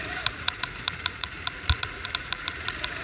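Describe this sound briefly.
Go-kart engine heard close up from on board.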